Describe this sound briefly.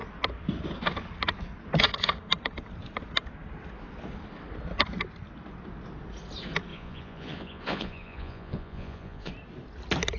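Cedar strip canoe being handled and shifted against a steep, brushy riverbank: scattered knocks and scrapes of the wooden hull against bank and branches, with twigs cracking.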